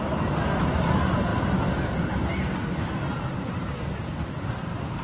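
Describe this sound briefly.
Steel roller coaster train running along its track.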